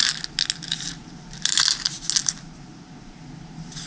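Handmade white-tailed deer rawhide heart palm rattle, filled with small stone chips, shaken in short bursts. It gives a dry, crisp rattle: a few shakes at the start, a cluster about two seconds in, and one more near the end.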